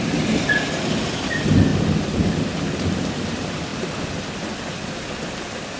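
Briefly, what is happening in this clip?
Thunder rolling over steady rain during a night thunderstorm.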